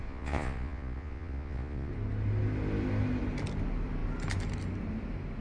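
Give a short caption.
Small steel parts and tools clinking while a diesel injection pump is taken apart.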